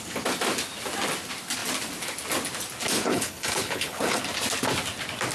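Irregular footsteps and knocks on old wooden porch floorboards, with birds calling.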